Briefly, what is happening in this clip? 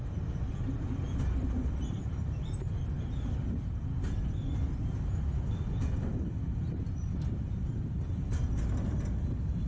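Freight train of covered sliding-wall wagons rolling past close by as it pulls out of the station: a steady rumble of wheels on rails with clacks over the rail joints and occasional high wheel squeal.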